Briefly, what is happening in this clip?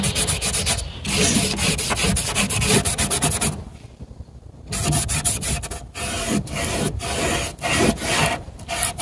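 Paintbrush scrubbing paint onto paper taped to an easel: runs of quick back-and-forth scratchy strokes, broken by brief pauses several times.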